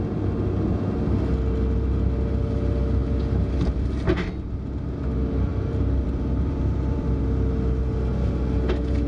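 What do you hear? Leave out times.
Kobelco SK160 excavator's diesel engine running steadily, heard from inside the cab, with a hydraulic whine that comes and goes as the boom and bucket move.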